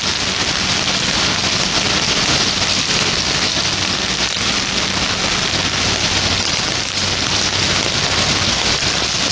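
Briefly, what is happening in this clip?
Steady rain falling on wet paving and metal railings, a dense, even hiss that does not let up, with a faint low hum underneath.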